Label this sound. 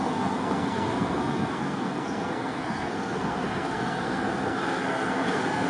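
ambient noise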